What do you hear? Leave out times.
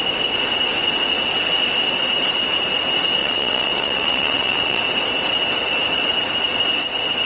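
English Electric Class 40 diesel locomotive running and passing close by, its engine rumble carrying the steady high turbocharger whistle these locomotives are known for.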